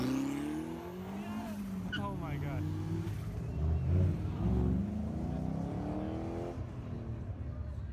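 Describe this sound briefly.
Performance car engines accelerating hard past the camera, several cars in turn. The pitch climbs through each gear and drops sharply at each upshift.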